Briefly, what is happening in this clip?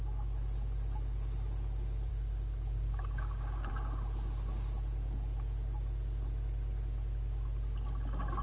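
Steady low rumbling hum of underwater ambience.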